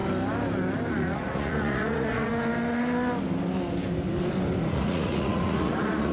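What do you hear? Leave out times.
Two open-wheel speedway race cars lapping a dirt oval. Their engines rise and fall in pitch again and again as they come off the throttle into the turns and pull back onto the straights.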